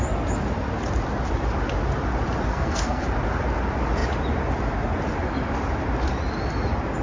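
Footsteps on a snowy, leaf-strewn trail, heard as a few faint irregular steps over a steady low city hum, with a few faint bird chirps near the start and about six seconds in.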